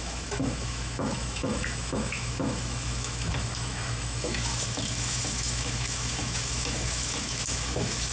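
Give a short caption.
Egg-battered chiles rellenos frying in hot oil, sizzling, with sharp taps of wooden spatulas against the pan as they are turned.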